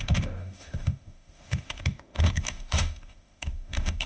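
Typing on a computer keyboard: irregular keystrokes, with one sharper, louder key strike about three seconds in.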